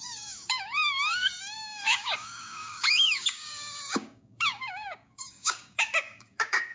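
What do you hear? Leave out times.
Indian ringneck parrot chattering.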